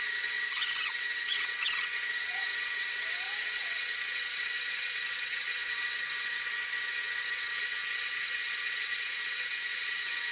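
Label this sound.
lathe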